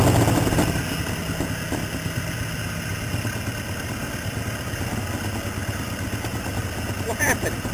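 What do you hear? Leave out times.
Off-road vehicle engine running hard with heavy rushing noise on the vehicle-mounted microphone.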